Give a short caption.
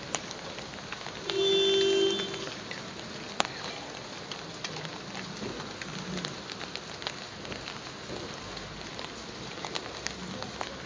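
Steady rain falling, an even hiss with scattered drops ticking.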